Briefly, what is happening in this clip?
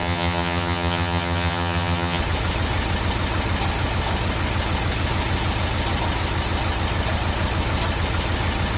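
A machine running with a rapid, steady mechanical beat.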